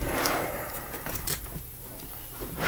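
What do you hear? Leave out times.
Cardboard packaging being handled and opened, with cardboard rubbing and scraping in several short bouts.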